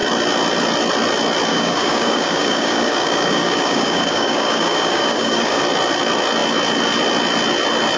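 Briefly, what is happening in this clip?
Air conditioner's rotary compressor and condenser fan running steadily while refrigerant is charged through a manifold gauge: an even mechanical hum and whir with a constant high whine.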